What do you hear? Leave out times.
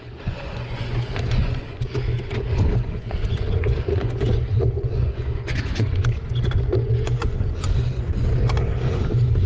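Wind buffeting the microphone of a handlebar-mounted action camera on a mountain bike riding rough dirt singletrack, a steady low rumble, with frequent rattles and knocks from the bike jolting over stones and ruts.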